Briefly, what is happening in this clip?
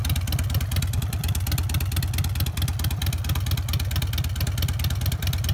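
2002 Harley-Davidson Sportster 883R's air-cooled V-twin idling steadily through aftermarket short shot exhaust pipes, a loud, even run of exhaust pulses.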